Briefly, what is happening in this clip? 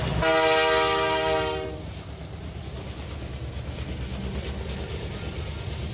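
Freight train passing at speed, its locomotives and rolling cars making a steady low rumble.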